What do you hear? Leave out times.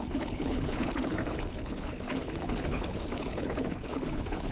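Mountain bike riding over rough trail: a steady rush of wind and tyre noise, with frame and drivetrain rattling and scattered knocks from the ground.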